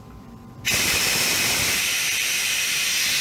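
Compressed test air released from a repaired steam coil through an opened valve: a loud, steady hiss that starts suddenly about a second in, letting off the leak-test pressure.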